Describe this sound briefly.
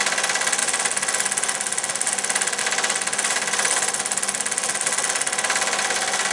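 Film projector running steadily: a constant motor whir with a fast, even mechanical clatter from the film transport.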